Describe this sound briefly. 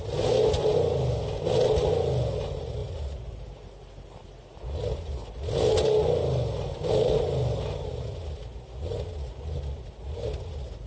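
Audi S7 Sportback's 4.0-litre twin-turbo V8 exhaust, revved repeatedly at standstill.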